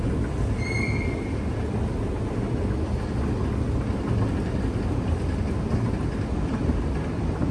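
Mitsubishi escalator running, heard from on the moving steps: a steady low rumble. A brief high-pitched tone sounds about half a second in.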